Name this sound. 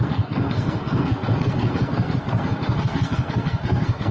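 boat engine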